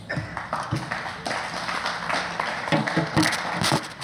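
Audience applauding, a steady patter of many hands.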